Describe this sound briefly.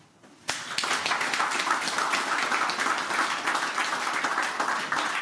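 A small audience clapping.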